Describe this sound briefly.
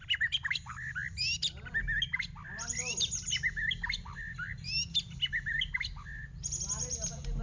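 White-rumped shama (black-tailed murai batu) singing in a cage.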